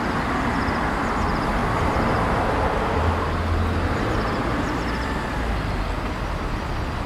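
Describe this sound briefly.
Steady rush of a shallow stream running over rocks, with a low rumble underneath and a few faint high chirps now and then.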